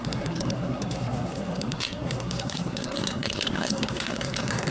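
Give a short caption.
Crinkling of a plastic vacuum pack and handling of a raw beef tenderloin on a cutting board, with scattered clicks and a few sharper knocks, over a steady kitchen hum.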